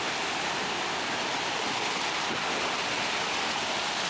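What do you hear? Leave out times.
Small waves breaking against rocks and washing over a shallow sandy shore.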